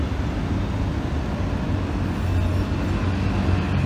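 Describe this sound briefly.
Road traffic on a busy city street, a steady rumble and hiss of passing vehicles.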